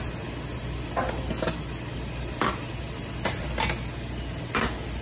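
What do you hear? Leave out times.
Kitchen tongs clicking and tapping as steamed puto in their cups are lifted out of a stainless steamer and set down on a metal baking tray.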